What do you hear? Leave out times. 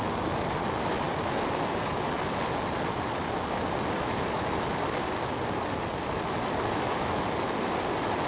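Steady rush of airflow over a glider's canopy in flight, heard from inside the cockpit: an even, unchanging hiss-like rush with no engine tone.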